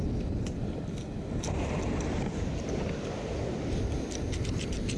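Wind rumbling on the microphone over surf noise, with scuffing and light metallic clicks from pliers working at the hook in a gummy shark's mouth, the clicks coming thickest near the end.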